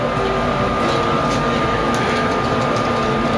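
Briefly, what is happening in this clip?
Steady mechanical hum with a thin, even whine running throughout, with a few faint rustles and soft handling clicks.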